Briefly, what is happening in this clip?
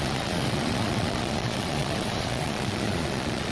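Whitewater rapids on a wide, fast river, rushing steadily with no break.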